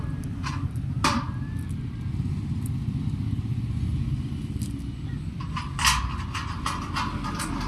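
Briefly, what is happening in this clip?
Scattered sharp metallic clicks and knocks of nuts, washers and a bolt being handled and fitted to a satellite dish's metal feed arm.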